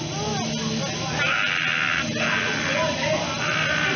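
Hot teppanyaki griddle hissing as liquid hits the steel and flashes to steam: a loud burst of sizzling about one and a half seconds in, lasting under a second, and a weaker one near the end, over people's voices.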